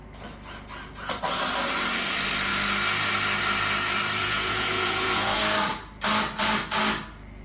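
Cordless drill driving a long screw through the beam into a log post: a few short trigger pulls, then a steady run of about four seconds as the screw goes in, then three short bursts to seat it.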